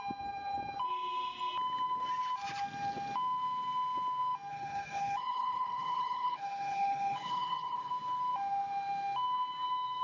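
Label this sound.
siren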